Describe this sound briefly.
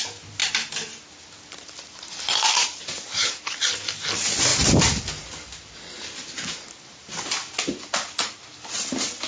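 A pet crow moving about on its shelf and perch: scattered clusters of sharp taps and scrapes from its claws and beak.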